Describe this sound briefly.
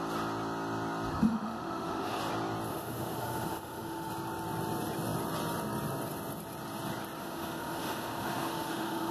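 Steady hum of a running machine motor, holding several steady tones throughout, with a few brief knocks scattered through it.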